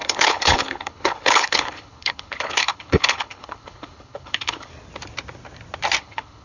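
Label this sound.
toy blaster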